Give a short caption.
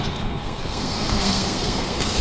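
BMX bike rolling on skatepark concrete, with a few sharp knocks and clicks over a low rumble.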